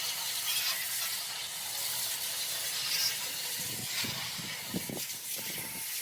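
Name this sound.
hose spray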